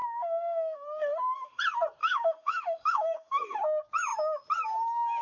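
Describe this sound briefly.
Several wolf pups howling together, high and wavering, with two voices often overlapping. The long howls break into many short, quick calls.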